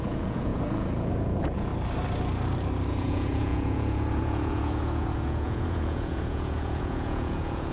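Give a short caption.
Motorcycle engine running at road speed under wind noise on the microphone.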